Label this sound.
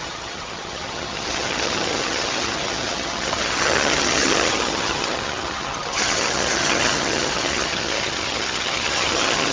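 waves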